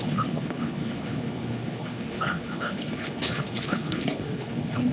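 English Bull Terrier straining and lunging at its leash, panting with a quick run of short, quiet excited sounds about halfway through.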